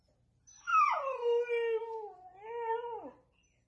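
Siberian husky giving one long howling cry that starts high, drops sharply, then holds steady before falling off a little past three seconds in. She is voicing her distress at not being able to climb the ladder to the roof.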